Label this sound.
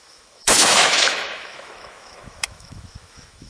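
rifle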